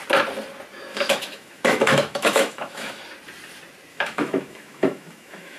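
Clatter and knocks of jars, bottles and containers being set down on refrigerator shelves. The knocks come one at a time, with a quick cluster about two seconds in and a few more near the end.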